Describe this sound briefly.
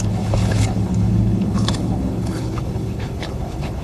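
A person chewing cheese fries dipped in cheese sauce, with scattered small mouth clicks.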